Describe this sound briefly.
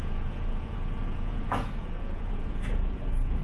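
Local diesel train running along the track: a steady low rumble with a faint steady tone.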